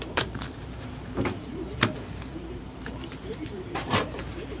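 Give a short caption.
Baseball trading cards being handled: irregular sharp clicks and taps as cards are flipped through and set down.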